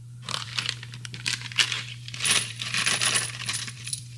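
Small metal parts clinking and rattling together as they are handled, a quick run of light metallic clicks with a thin high ring in the middle, over a steady low hum.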